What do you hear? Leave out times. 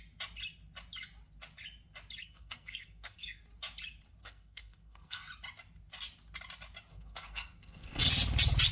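Pet budgerigars chattering in a fast, continuous run of small chirps and clicks.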